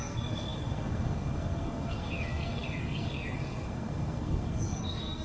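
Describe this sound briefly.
Birds calling over a low steady rumble.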